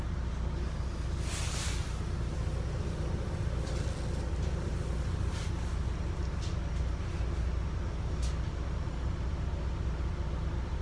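Steady low rumble of a London bus's engine idling, heard from inside the bus while it stands at a red light. A brief hiss comes about one and a half seconds in, and a few faint clicks follow later.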